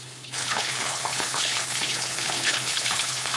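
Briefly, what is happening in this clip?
Breadcrumb-coated swordtip squid (calamari) deep-frying in hot oil.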